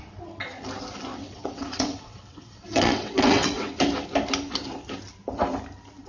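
Wooden spatula stirring and scraping thick cooked gram-flour zunka around a pan. Irregular scrapes and knocks, busiest and loudest about three seconds in.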